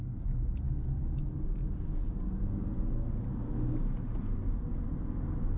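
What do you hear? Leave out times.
Cabin sound of a 2011 Skoda Octavia II's 1.6-litre four-cylinder petrol engine and its tyres on the road while driving: a steady low rumble.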